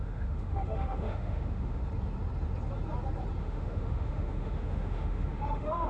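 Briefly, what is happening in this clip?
Inside a Hino AK8 bus: the diesel engine runs steadily.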